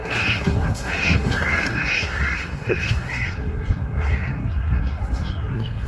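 Harsh bird calls, about eight in quick succession over two and a half seconds, then one more call a little past the middle, over a low rumble.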